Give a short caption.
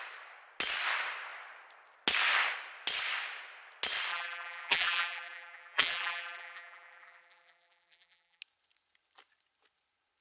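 .22 rimfire shots hitting a hanging steel gong target, each hit a sharp clang with a long ring.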